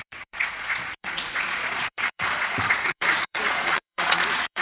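Audience applauding a performer who has just been introduced. The applause is broken several times by brief dropouts into total silence.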